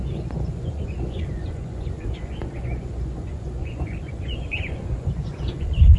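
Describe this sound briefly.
Outdoor ambience of small birds chirping in short, scattered calls, over a low rumble.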